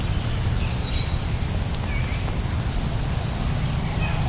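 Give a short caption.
Steady high-pitched chorus of evening insects, with scattered faint chirps above a low rumble.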